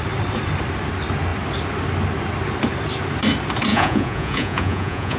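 A few sharp plastic clicks and knocks about halfway through, as a top-load washing machine's drain valve and rubber bellows seal are worked loose by hand, over a low steady hum.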